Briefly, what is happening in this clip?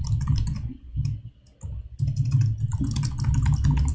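Typing on a computer keyboard: quick runs of key clicks with short pauses between them, over a steady low hum.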